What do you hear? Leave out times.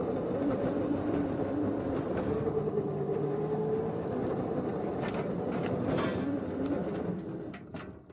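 Engine of a ride-on miniature locomotive running steadily under load as it pushes a snowplow through snow, its pitch wavering slightly.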